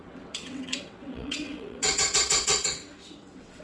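A metal spoon scraped clean with a spatula over a stainless steel mixing bowl, with scattered scrapes and clicks and then a quick run of about nine short scraping strokes about two seconds in.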